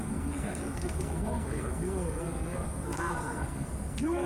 Mestni park, Maribor, Slovenia - corners for one minute
one minute for this corner: Mestni park